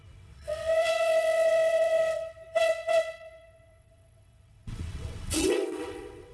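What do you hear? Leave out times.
Antique steam locomotive whistles blown on compressed air. One whistle on a single note gives a short blast, a long steady blast and two quick toots.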